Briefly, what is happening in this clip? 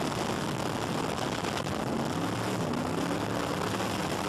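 Crate Sportsman dirt-track car's V8 engine racing, heard from inside the cockpit. It runs hard on the straights, drops in pitch as the throttle comes off for each turn.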